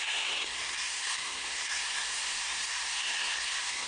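Static hiss from a portable radio being tuned, brightening briefly twice, a fraction of a second in and again past the middle, with a few faint clicks.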